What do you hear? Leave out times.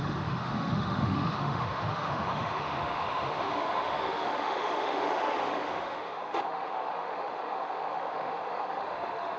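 Large radio-controlled Humvee driving on asphalt.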